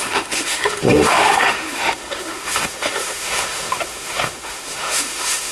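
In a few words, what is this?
bleat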